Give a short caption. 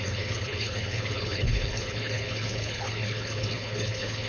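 Thin stream of water running steadily from the spout of a toilet-tank hand-wash basin into the basin, with a steady low hum underneath.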